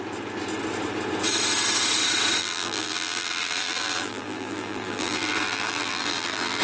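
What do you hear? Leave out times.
GMC ML100 wood lathe running while a skew chisel cuts a spinning wood blank: three long spells of scraping, hissing cutting with short pauses between, over the steady hum of the lathe's motor. The chisel has not been sharpened.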